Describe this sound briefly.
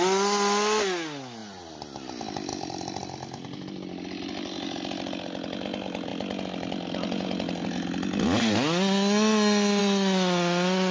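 Husqvarna 560XP two-stroke chainsaw cutting through a log at full throttle, its pitch held steady while in the cut. Between cuts it is revved up and down in short blips.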